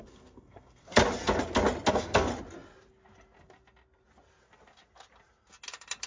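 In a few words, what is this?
power wrench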